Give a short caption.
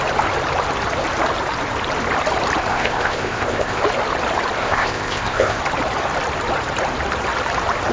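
Steady bubbling and trickling of aquarium water from a rising curtain of air bubbles and a small filter pump.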